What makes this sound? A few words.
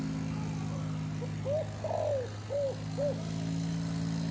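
dove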